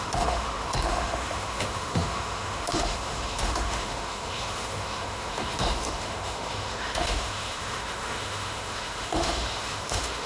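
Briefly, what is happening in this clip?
Barbecue sauce simmering in a wok with a steady bubbling hiss, while crispy fried chicken wings are added, giving about eight light knocks against the pan at irregular intervals.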